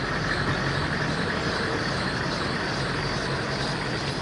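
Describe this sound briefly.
Humvee's V8 diesel engine idling steadily.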